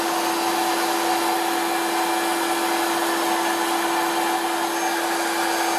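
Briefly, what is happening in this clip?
1991 Hoover Turbopower 1 Freedom upright vacuum cleaner running steadily with its hose attached, a constant motor whine at one pitch over the rush of air.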